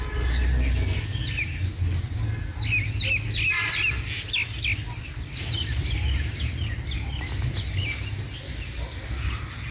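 Small birds chirping in quick short calls, busiest about two and a half to four and a half seconds in, over a steady low rumble. A brief crackle about five and a half seconds in.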